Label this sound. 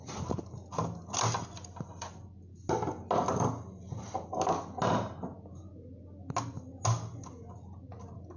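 keyboard parts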